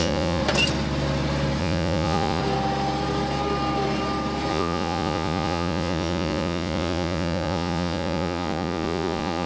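Bobcat 753 skid-steer loader's diesel engine running at a steady speed.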